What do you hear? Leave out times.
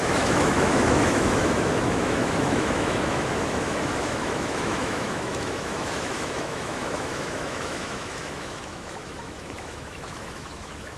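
Ocean surf, waves washing in and out in slow swells.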